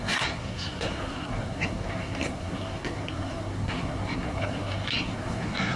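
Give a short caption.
Eating sounds: chewing pita and a döner plate.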